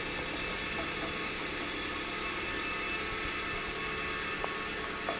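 A steel ladle spooning curry into a stainless-steel bowl, with a few light clinks of metal on metal over a steady background hiss.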